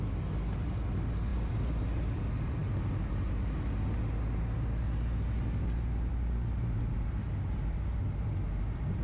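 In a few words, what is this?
car interior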